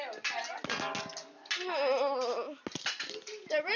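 Sharp knocks and clicks, a cluster about a second in and a single one just before three seconds, between which a girl's voice is drawn out in a wavering tone; more of her voice comes back near the end.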